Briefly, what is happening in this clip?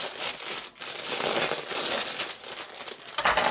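Plastic bun packaging crinkling and tearing as it is cut open and the burger buns are pulled out.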